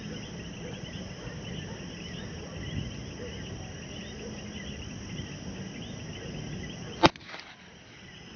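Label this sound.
airgun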